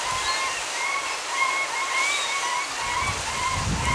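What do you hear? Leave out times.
Rushing water at a small falls, with birds calling over it in a string of short, repeated notes.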